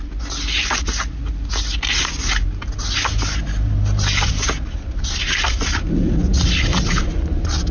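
Paper pages of a small photo book being turned and handled: a run of short paper swishes and rustles, about a dozen over the stretch.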